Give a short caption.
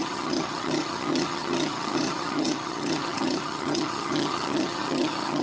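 The petrol engine of a 3-inch portable water pump running under load, pumping water to flush sand out of a 63 mm HDPE water main.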